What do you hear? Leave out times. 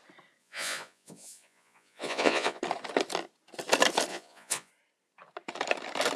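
Handling noise and clicking clatter as a marker, a pencil and a sheet of paper are set out on a wooden table. It comes in about five bursts.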